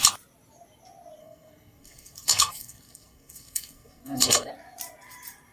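Metal link watch bracelet with a push-button folding clasp, clicking as it is opened, closed and fitted on a wrist: three sharp metallic clicks about two seconds apart, with a few fainter ticks between.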